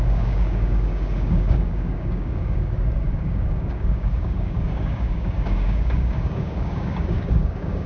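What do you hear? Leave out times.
Car interior noise while driving at highway speed: a steady low rumble of tyres and engine with wind noise.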